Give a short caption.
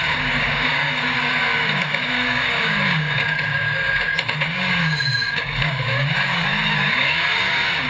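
Onboard sound of a small racing vehicle's engine at speed, its pitch repeatedly dropping and rising again as it slows for bends and accelerates out, under constant loud wind rush on the camera.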